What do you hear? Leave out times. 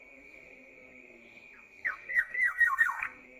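Black-naped oriole giving two short rising whistled notes.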